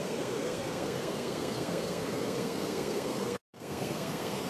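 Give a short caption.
The Swat River's fast, heavy flow rushing over rocks in whitewater rapids, a steady rush of water.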